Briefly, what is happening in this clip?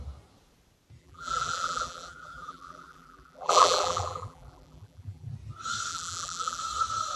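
A woman breathing hard through her nose into hands cupped over her face, a yoga breathing exercise.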